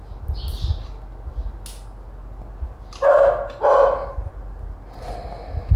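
A dog barking twice in quick succession, about halfway through, with faint clicks of plastic toys being handled.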